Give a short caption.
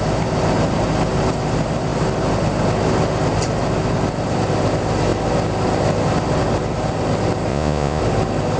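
Diesel engine of a 1999 Hino Blue Ribbon route bus running at a steady low idle, heard from inside the cabin while the bus stands still.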